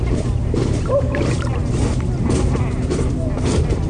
Le soleil se couche derrière la montagne de la Charvaz, au bord du lac du Bourget quelques promeneurs empruntent le chemin au fil e l'eau les pas font crisser les graviers, quelques jeunes grèbes piaillent sur le lac.
France métropolitaine, France